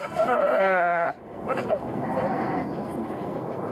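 Ewe in difficult labour bleating loudly, one wavering cry about a second long, then a brief sharp knock near two seconds in.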